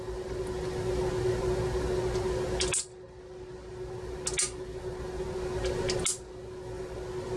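Room light switches being flipped: three sharp clicks about a second and a half apart, over a steady low hum.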